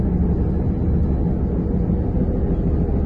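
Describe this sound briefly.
Inside a Trolza-5275.06 Optima trolleybus under way: steady rumble of the running bus and its tyres on the road.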